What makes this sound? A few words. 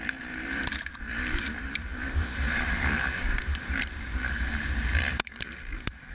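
dirt bike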